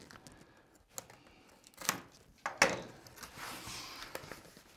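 A cardboard shipping box is handled and opened on a wooden tabletop: a few sharp knocks and taps, the loudest about two and a half seconds in, then a couple of seconds of cardboard rustling and scraping.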